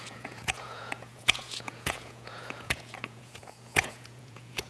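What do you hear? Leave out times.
Hoof knife paring away chalky bar horn on a horse's hoof.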